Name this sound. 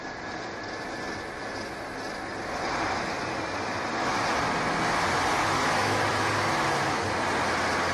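fire truck pump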